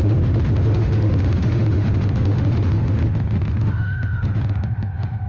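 Loud, dense barrage of aerial fireworks: continuous booming with rapid crackling, thinning out about three and a half seconds in, when a few high whistles come through.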